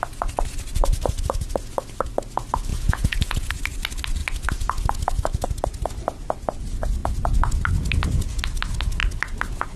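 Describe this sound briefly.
Rapid tongue clicking close to the microphone.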